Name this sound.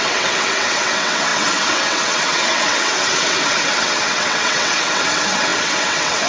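jet engine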